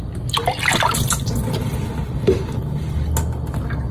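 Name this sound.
running water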